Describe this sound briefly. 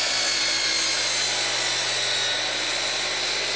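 Sliding compound miter saw switched on.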